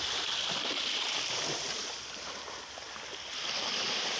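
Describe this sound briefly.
Small sea waves breaking and washing up over a beach of crushed shells.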